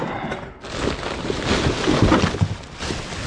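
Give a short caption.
Rubbish being handled in a dumpster.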